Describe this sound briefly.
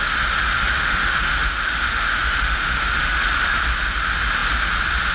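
Steady wind rush into the camera microphone of a motorcycle cruising at highway speed: a deep rumble with a hissing band above it, unchanging, and no clear engine note.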